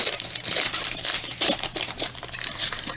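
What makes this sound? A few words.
card pack wrapper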